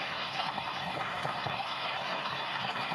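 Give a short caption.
A person gurgling water in the throat, close to a microphone: a loud, continuous, dense gurgle with no break.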